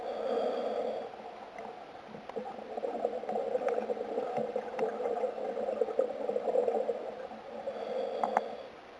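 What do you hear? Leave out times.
Scuba diver breathing through a regulator, heard underwater.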